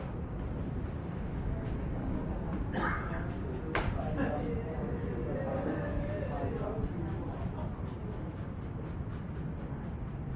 四號公園, Zhonghe Dist., New Taipei City - playing cards and chess
A group of middle-aged people playing cards and chess, In Park
Sony Hi-MD MZ-RH1 +Sony ECM-MS907